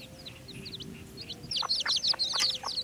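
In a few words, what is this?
chicken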